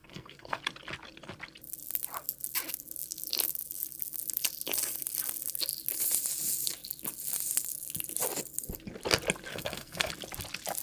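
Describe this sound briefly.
Close-miked eating of jelly and candy sweets: chewing and crunchy bites.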